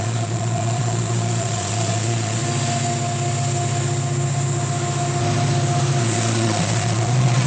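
CC 205 diesel-electric locomotives working hard at the head of a long loaded coal train, their engines giving a steady heavy drone with a thin whine above it. The sound grows louder about five seconds in as the lead locomotive comes close.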